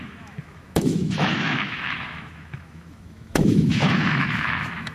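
Two centerfire rifle shots on an open shooting range, about two and a half seconds apart. Each sharp crack is followed by a long rolling echo that fades away over a second or two.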